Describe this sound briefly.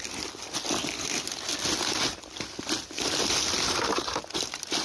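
Footsteps crunching through dry fallen leaves, twigs and grass, an irregular run of crackling steps.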